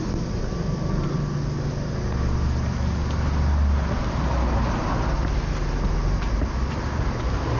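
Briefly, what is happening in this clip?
A car passing on a nearby road.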